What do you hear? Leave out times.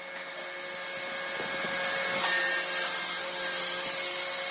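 A steady motor hum runs under bursts of scratchy rubbing on wood: a pencil tracing around a wooden template on bare boards.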